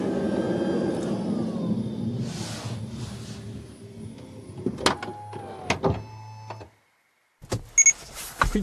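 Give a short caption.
Honda Odyssey Hybrid's power sliding door closing.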